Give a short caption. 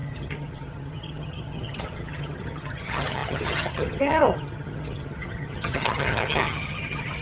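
Swimming pool water sloshing and trickling as people swim, over a steady low hum. Short distant voices call out a few times.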